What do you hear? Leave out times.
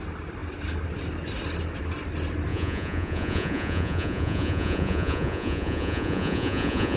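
Old Goša Zaes-z railway tank wagons rolling slowly past, wheels clattering on the rails and growing steadily louder as they come alongside.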